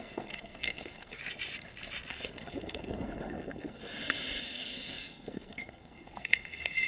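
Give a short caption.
Scuba diver breathing through a regulator underwater.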